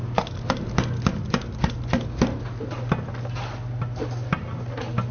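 Kitchen scissors snipping through a bowl of boiled glass noodles, with sharp snips about three a second, over a steady low hum.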